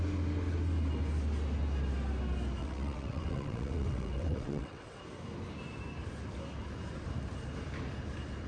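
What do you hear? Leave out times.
Street traffic.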